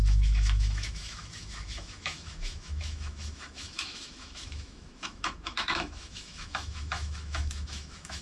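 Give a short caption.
Small scattered clicks, taps and scrapes of a screwdriver and a plastic cable clip being worked in an electric motor's terminal box.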